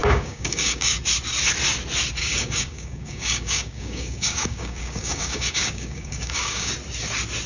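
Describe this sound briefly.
Cloth wiping along the steel blade of a drawknife in a long run of short rubbing strokes.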